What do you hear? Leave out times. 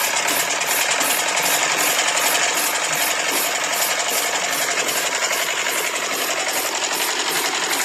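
Small motor of a miniature toy diesel-style engine driving a toy chaff cutter by a belt while grass is fed in by hand, a busy mechanical clatter with a fast regular ticking.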